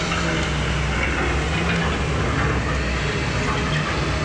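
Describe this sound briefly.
Steady rush of moving water around a round river-rapids raft, with a strong low rumble underneath.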